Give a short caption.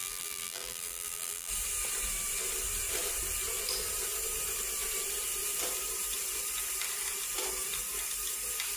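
Lego Technic great ball contraption switched on.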